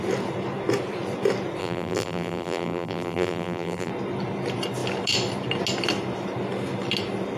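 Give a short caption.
Pieces of edible clay and shale stone clinking against a ribbed glass dish as a gloved hand picks through them: scattered light clicks, a dozen or so.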